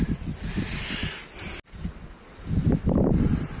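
Irregular low rumble of wind and handling noise on a phone microphone, with a few faint clicks, broken by a brief moment of silence just before two seconds in.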